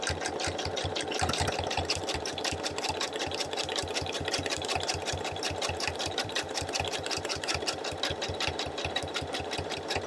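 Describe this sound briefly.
Domestic sewing machine stitching steadily, free-motion quilting through layered fabric, its needle making a rapid, even run of strokes.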